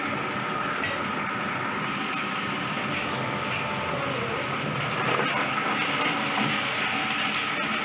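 Coconut shell and wood bark grinding machine running, a steady loud mechanical grinding noise that swells slightly about five and a half and six and a half seconds in.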